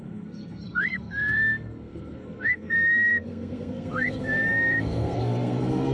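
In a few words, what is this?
motorcycle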